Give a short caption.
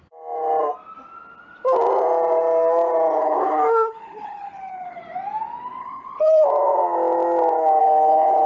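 Wolamute (wolf–malamute mix) howling: two long, loud howls.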